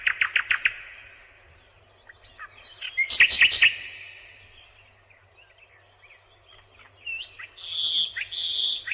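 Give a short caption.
Nightingale singing: three phrases of whistles and fast repeated notes, with short pauses between them. The first two phrases hold a quick run of repeated notes, and the third ends on a few clear held whistles.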